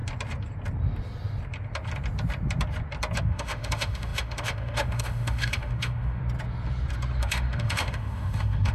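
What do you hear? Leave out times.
Scattered metallic clicks and knocks of bolts and a steel running-board bracket being handled and fitted under a vehicle, over a steady low rumble.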